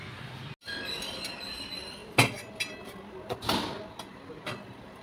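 Kitchen utensils being handled: after a brief dropout near the start, a handful of sharp knocks and clinks, the loudest about two and a half seconds in.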